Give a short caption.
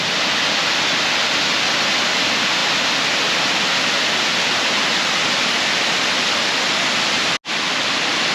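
Loud, steady rush of falling water from waterfalls, first heard from behind the falling curtain of a fall.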